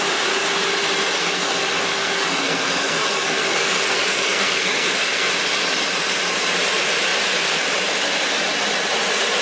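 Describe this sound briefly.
EP07 electric locomotive and PKP Intercity coaches moving through the station.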